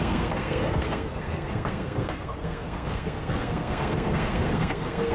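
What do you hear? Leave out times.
Railway passenger coaches rolling past close by, their wheels clicking over the rail joints, with brief high wheel squeals now and then over a steady rumble.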